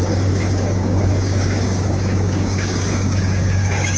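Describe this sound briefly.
River launch's engine running with a steady low hum over water rushing past the hull.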